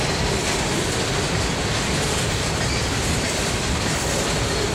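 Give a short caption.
Canadian Pacific freight train's boxcars and tank cars rolling past: a steady rumble of steel wheels on rail with clacks over the joints.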